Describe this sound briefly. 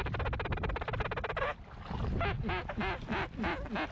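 Ducks quacking with rapid chatter.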